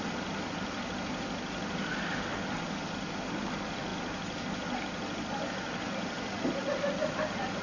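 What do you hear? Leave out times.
Steady low background hum and hiss.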